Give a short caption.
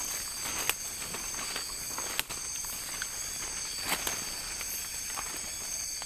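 Night insect chorus, a steady high-pitched pulsing trill, with scattered footsteps and rustles in leaf litter.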